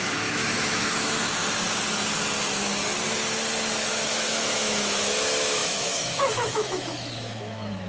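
Pro Stock pulling tractor's turbocharged diesel engine running flat out under load as it drags the sled. About six seconds in, the run ends: the engine note falls and winds down to a lower, quieter running speed.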